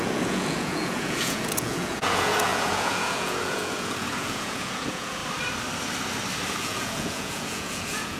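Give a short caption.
Twin-engine widebody jetliner climbing out after takeoff: a steady, broad jet-engine rumble whose tone slowly sweeps as the aircraft moves away.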